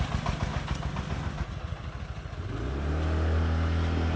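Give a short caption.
Công nông three-wheeled farm truck's single-cylinder diesel engine running under a load of sand, a fast steady chugging.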